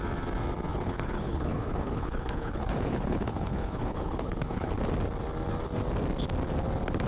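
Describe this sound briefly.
Yamaha sport motorcycle's engine running at road speed, its pitch climbing slowly and dropping back several times, with steady wind rush on the microphone.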